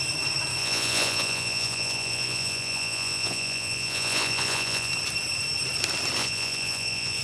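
A steady high-pitched insect drone, typical of cicadas or crickets, holding one unbroken tone with overtones above it. A few faint soft rustles come through, about one, four and six seconds in.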